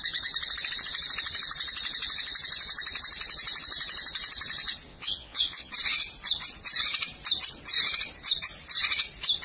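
Long-tailed shrike (cendet) giving its rough 'tembakan' call. It is a fast, unbroken rattle of high notes for about five seconds, then shorter broken bursts, and the fast rattle again near the end.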